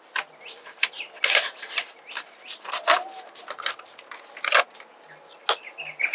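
Paper strip rustling and crackling in irregular short bursts and clicks as it is handled and its ends are stuck together with a glue stick.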